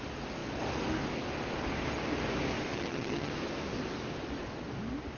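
Steady rush of sea waves mixed with wind on the microphone.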